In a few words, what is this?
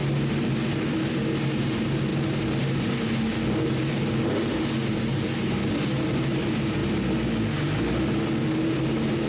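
truck engine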